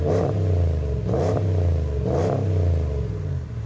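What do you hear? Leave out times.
Exhaust of a 5.7-litre Hemi V8 through a Flowmaster 44 Series muffler.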